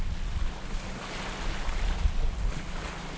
Soundscapes > Nature
Soft Waves With Slow Boat In Distance
Recorded with Zoom H6 XY-Microphone. Location: Aegina / Greece; placed on a stone on the beach close to the sand surface and the waves
beach, boat, field-recording, nature, ocean, sand, sea, water, waves